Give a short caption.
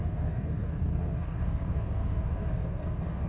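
Yamaha V-Star 1300 V-twin engine running while riding, heard from the bike.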